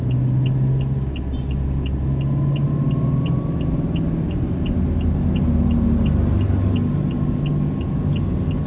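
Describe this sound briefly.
Inside a moving car: a steady engine and road rumble whose low pitch shifts now and then.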